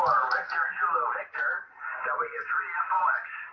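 Amateur radio voice contact heard from a portable HF transceiver's speaker: narrow, telephone-like speech typical of single-sideband reception. It cuts off suddenly at the end.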